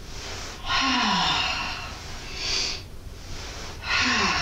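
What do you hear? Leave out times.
A woman breathing deeply and audibly.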